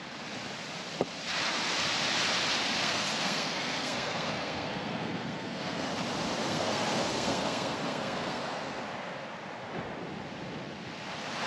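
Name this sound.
waves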